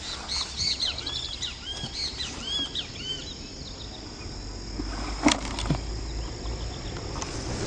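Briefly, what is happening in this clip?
Rural outdoor ambience: a steady high insect drone.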